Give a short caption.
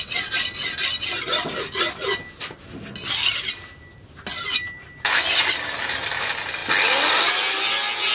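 A steel cleaver blade being sharpened on a wet whetstone.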